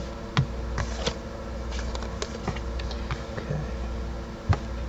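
Tarot cards being laid down and slid on a cloth-covered table: a few scattered soft taps and clicks, the loudest near the end, over a faint low hum.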